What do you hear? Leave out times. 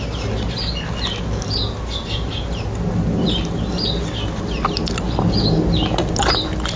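Close-up chewing and biting of a soft rice-paper summer roll, with small birds chirping repeatedly in the background.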